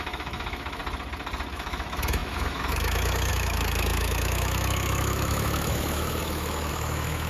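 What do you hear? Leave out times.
Swaraj 744 XT tractor's three-cylinder diesel engine running at a steady idle.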